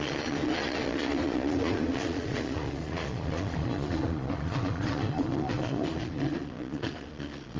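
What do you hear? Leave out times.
Passenger train running on the line, heard from inside: a steady rumble of wheels on rail with irregular clacks and knocks.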